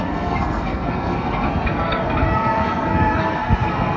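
Steady low rumble of city ambience, distant traffic noise heard from high above the streets, with a brief thump near the end.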